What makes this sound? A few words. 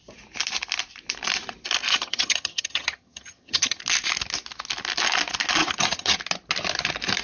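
card pack wrapper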